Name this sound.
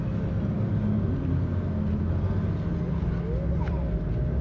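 motorboat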